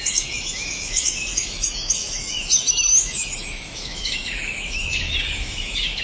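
Many small birds chirping and twittering at once, a busy, high-pitched chorus of short chirps and quick little glides.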